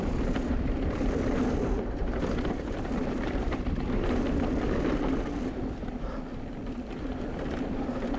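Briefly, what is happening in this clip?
Mountain bike descending a rough, bumpy trail: steady rolling tyre and wind noise, with the bike rattling and clattering over the bumps.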